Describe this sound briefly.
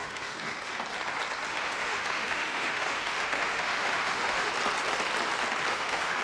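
Congregation applauding as the choir's last chord stops.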